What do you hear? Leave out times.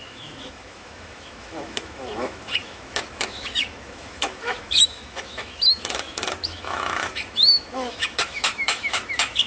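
Javan myna singing: fast runs of harsh clicks and chattering notes mixed with whistled gliding notes, in phrases with short breaks between them.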